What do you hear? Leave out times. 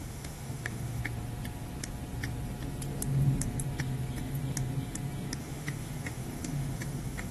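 A quart bottle of motor oil draining through a funnel into a motorcycle transmission's filler: very faint, with scattered irregular soft ticks over a low steady hum.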